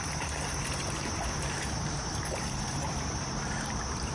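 Steady rush of a fast-flowing muddy creek.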